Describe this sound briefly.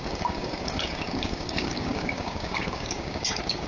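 Milk being stirred in a stainless steel pot with a metal utensil: liquid sloshing with frequent irregular light clinks of metal against the pot.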